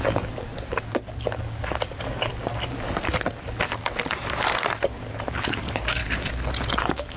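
Plastic snack wrappers crinkling and rustling in a quick, irregular crackle as packages are opened and handled, mixed with close-up chewing.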